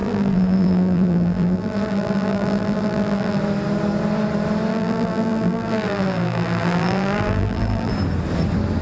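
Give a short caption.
XK Detect X380 quadcopter's motors and propellers humming loudly, heard from its onboard camera. The pitch slides down and up as the motors change speed.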